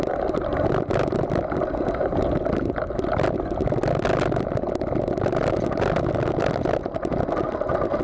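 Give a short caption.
Wind rushing over the microphone during a fast mountain-bike descent, with rattles and knocks from the bike over bumps in the dirt trail.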